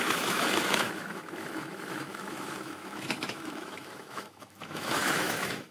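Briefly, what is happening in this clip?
Model railway electric locomotive running past close by on the track: a whirring, rattling mechanical run with a string of sharp clicks.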